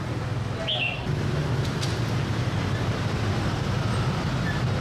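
Steady rumble of city street traffic, with a short high chirp that drops in pitch about a second in.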